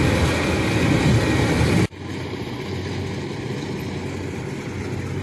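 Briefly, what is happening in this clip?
Small tracked rice combine harvester running steadily with a low engine hum and the noise of its working machinery.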